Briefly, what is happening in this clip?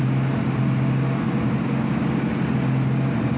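Turbocharged drift car engine running at a steady, constant speed on a chassis dynamometer, held under load while it is being tuned.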